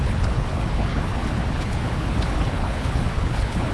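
A steady, even rushing noise with a few faint ticks.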